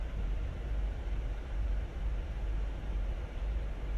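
Steady low rumble with an even hiss above it: a Mitsubishi Canter truck's engine running with its newly fitted air conditioning switched on and cooling.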